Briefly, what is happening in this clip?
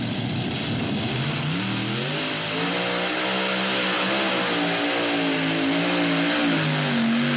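Multi-engine modified pulling tractor, its supercharged V8s run hard as it pulls down the track.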